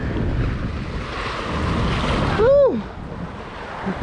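Wind buffeting the microphone over waves washing against the sea wall, swelling briefly around the middle. A short pitched cry comes near the middle.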